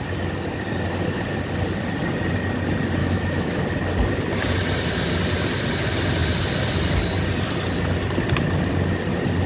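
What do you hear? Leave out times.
Steady workshop hum with a thin high tone, broken by a few sharp knocks and clicks as the chipboard panels and tools are handled.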